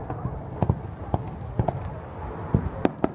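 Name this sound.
fireworks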